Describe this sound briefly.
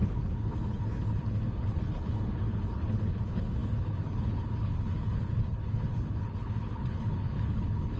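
Wind buffeting the microphone of a bicycle-mounted camera, together with tyre and road noise from the bike rolling on asphalt at about 20 km/h: a steady low rumble with a faint, steady high tone.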